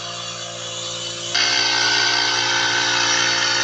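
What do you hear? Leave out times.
Small engine of a motorized backpack crop sprayer running steadily. It grows louder as the sprayer comes closer.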